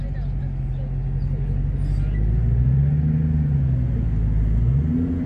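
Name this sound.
car engine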